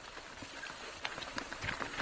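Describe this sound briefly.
Mountain bike rattling down a rough, stony singletrack: a run of irregular small clicks and clatters from the bike and its tyres on loose stones.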